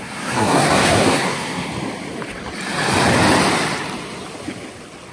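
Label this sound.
waves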